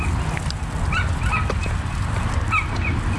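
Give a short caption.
Birds calling.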